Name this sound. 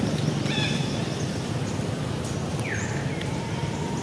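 animal calls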